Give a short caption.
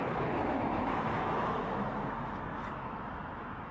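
A car driving past on the road.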